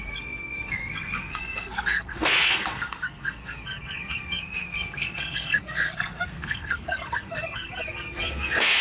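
Birds chirping over and over in the background. Two loud, short bursts of noise cut across it, one about two and a half seconds in and one near the end.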